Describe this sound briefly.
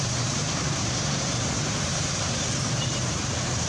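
Steady low motor-like hum over outdoor background noise, with a few faint high chirps.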